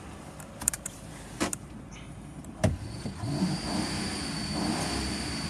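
Ford Crown Victoria Police Interceptor's 4.6-litre V8 idling, then revved about two and a half seconds in, its pitch rising and held near 3,000 rpm, heard from inside the cabin. A few clicks and a sharp knock come just before the rev.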